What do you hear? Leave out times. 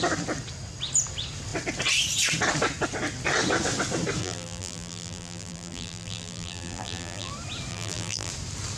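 Long-tailed macaques squealing and screeching in short high-pitched calls, with birds chirping.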